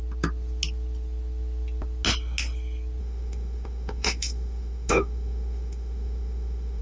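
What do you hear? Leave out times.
About a dozen short, sharp clicks and taps.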